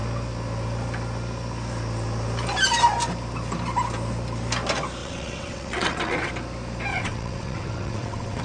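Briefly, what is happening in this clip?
JCB 3DX backhoe loader's diesel engine running steadily under digging load, with short clanks and scrapes from the bucket and boom several times as it digs and swings soil.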